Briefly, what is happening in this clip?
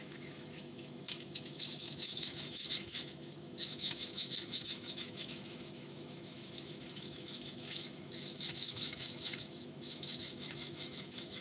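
Sharpening on a wet Japanese Honyama natural whetstone of 5000 grit.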